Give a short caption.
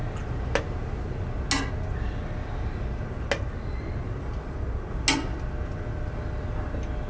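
Five sharp kitchen utensil knocks at uneven intervals.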